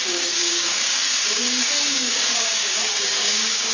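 Steam locomotive Er787-46, a Soviet Er-class 0-10-0, venting steam in a loud, steady hiss.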